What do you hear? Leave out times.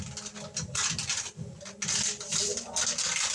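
Powder shaken from a small cardboard carton into a pot, a series of short, irregular hissing rattles.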